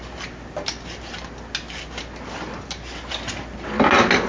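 A Y-shaped vegetable peeler scraping the skin off a raw beet in quick, faint strokes, with a louder handling noise about four seconds in.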